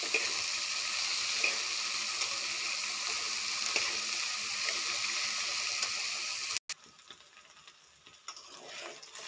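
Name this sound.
frying food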